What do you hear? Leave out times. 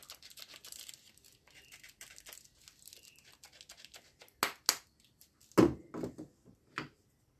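Hard plastic toys handled by hand: a series of sharp clacks and knocks as they are picked up and set down.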